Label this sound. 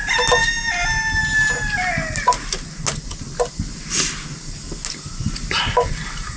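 rooster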